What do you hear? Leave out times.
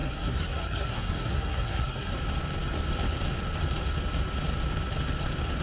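Motorcycle cruising steadily at highway speed on a wet road: a constant engine drone with a steady high whine over it, mixed with wind and road noise.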